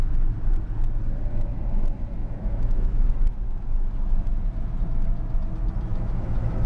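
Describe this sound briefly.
1970 Chevrolet C10 pickup's engine and road noise heard from inside the cab while driving.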